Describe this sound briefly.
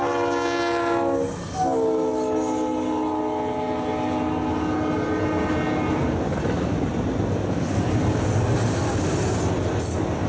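Freight train's diesel locomotive passing close by, sounding a multi-tone air horn.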